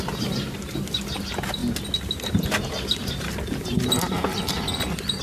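A kid goat suckling at its mother's udder: soft, irregular sucking clicks and smacks over a faint low hum.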